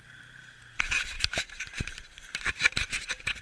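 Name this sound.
snowmobile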